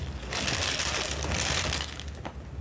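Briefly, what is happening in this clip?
Dry puffed crackers poured from a plastic snack packet into a glass bowl.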